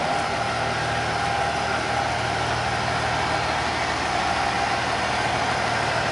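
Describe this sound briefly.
Fire engine's diesel engine idling steadily: an even low hum with a faint steady whine above it.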